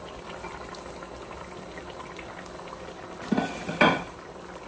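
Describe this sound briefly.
A pot of pondu (cassava leaves) boiling steadily on the stove. Several sharp knocks of kitchenware against the pot come through it.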